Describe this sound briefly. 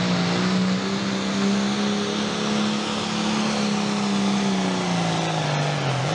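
Turbocharged diesel engine of a Hot Farm class Ford pulling tractor (466 cubic inch, A pump) at full throttle under load, dragging a weight-transfer sled.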